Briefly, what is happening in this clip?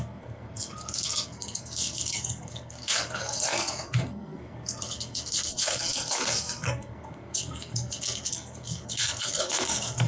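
Upper Deck hockey card packs being torn open and the cards handled.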